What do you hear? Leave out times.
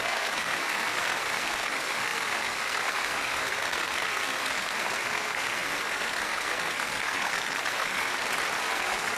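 Large audience applauding steadily and without a break, a long ovation after a piano-and-orchestra piece.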